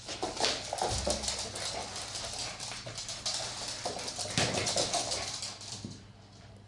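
Two small dogs, a Jack Russell terrier and a Brussels Griffon, scampering in play on a hardwood floor: quick, dense clicking and scrabbling of claws, which dies away about five and a half seconds in.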